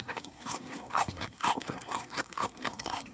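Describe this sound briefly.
Crispy fried chicken being bitten and chewed close to the microphone, with loud crunching of the coating.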